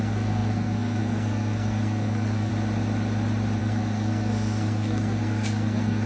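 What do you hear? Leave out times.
A steady low motor hum.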